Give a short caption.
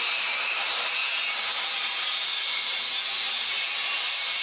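Steady rushing, rustling noise of fried potato chips tumbling in a stainless steel octagonal seasoning drum as it is tipped to pour them into a plastic tub, with a few faint knocks.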